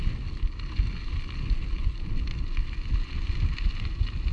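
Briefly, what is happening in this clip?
Wind buffeting the microphone of a camera riding on a moving mountain bike, a steady rumble with the hiss of the bike's tyres rolling over a dirt track.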